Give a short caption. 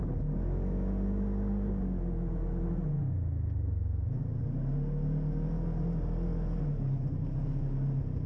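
A Polaris RZR side-by-side's engine revving up and down as the machine is driven through snow.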